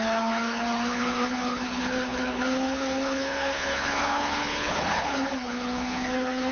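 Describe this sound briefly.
Racing car's engine heard from inside the cockpit, pulling hard under full acceleration.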